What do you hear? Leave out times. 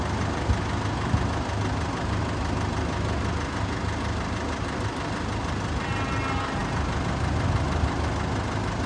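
Road vehicles idling at the closed crossing barriers: a steady low engine drone over an even background hiss.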